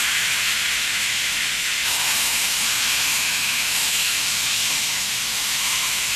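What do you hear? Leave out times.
A large piece of beef sirloin searing in hot oil in a stainless steel frying pan: a loud, steady sizzle.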